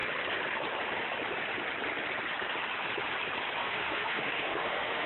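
Waterfall water rushing and splashing over boulders, a steady, even rush.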